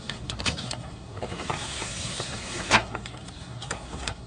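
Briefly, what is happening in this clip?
Paper and chipboard sliding and rustling on a tabletop, with scissors cutting a large sheet of decorative cover paper. Scattered sharp clicks and taps.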